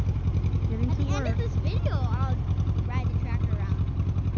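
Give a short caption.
Old red farm tractor's engine running steadily with an even low hum as it drags a rear blade to level dirt.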